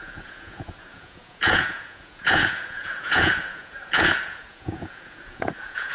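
Tokyo Marui M4 MWS gas-blowback airsoft rifle firing four single shots, a little under a second apart. Two fainter clicks follow near the end.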